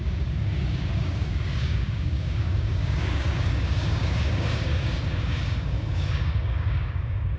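Jet airliner taking off under full engine power: a loud, continuous rumble with a rushing roar that swells through the middle and fades toward the end as the aircraft moves away.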